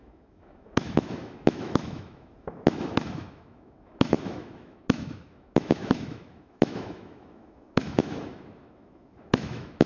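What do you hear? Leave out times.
A 2-inch (50 mm), 49-shot firework cake, RFC Royal Fireworks 'Atlas', firing shot after shot.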